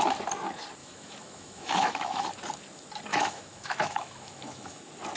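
Branches and twigs of a fallen tree cracking and rustling, four or five sharp snaps a second or so apart, as a fishing rod is jabbed and shaken in the brush to free a snagged lure.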